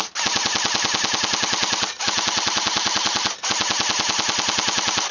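E&L AKM airsoft electric rifle firing full-auto: a rapid, even rattle of the gearbox cycling. It comes in long bursts, broken off briefly about a third of a second in, about two seconds in and about three and a half seconds in, and it stops just before the end.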